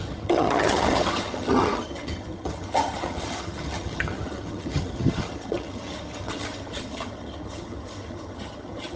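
Sheet-metal electrical cabinet doors being handled: a loud metallic clang about half a second in, a smaller bang a second later, then lighter knocks and clicks.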